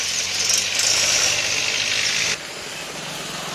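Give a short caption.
Dosa batter sizzling on a hot griddle as it is spread into a large round, a steady hiss with a few faint clicks.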